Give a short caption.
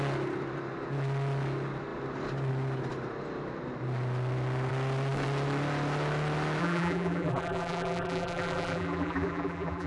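Alfa Romeo 147 JTD's four-cylinder turbodiesel engine under hard acceleration, climbing in pitch through each gear.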